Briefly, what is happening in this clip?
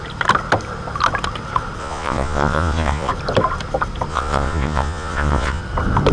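Lake water lapping and splashing against a small boat's side and around a hand holding a caught asp by the tail in the water for release, with many small sharp splashes.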